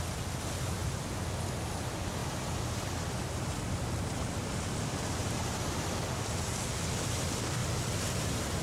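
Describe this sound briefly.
Sea surf heard from a cliff top: a steady wash of breaking waves that slowly swells and eases.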